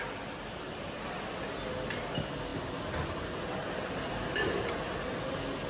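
A few light metallic clinks and taps, scattered and irregular, over a steady background noise.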